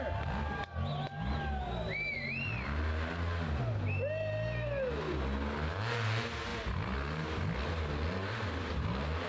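Rock bouncer buggy's engine revving up and down in repeated bursts as it claws up a steep rock hill, with spectators shouting over it. A short rush of noise comes about five and a half seconds in.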